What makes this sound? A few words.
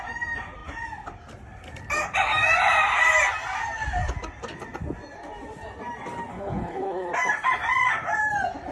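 rooster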